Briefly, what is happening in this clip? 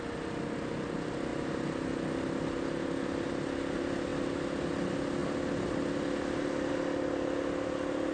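Motorcycle engine running at road speed while riding.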